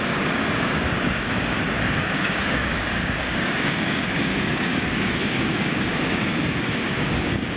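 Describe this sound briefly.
Ocean surf breaking steadily, with wind on the microphone.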